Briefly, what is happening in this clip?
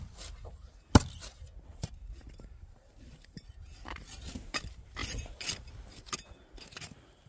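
A spade chopping into frozen ground.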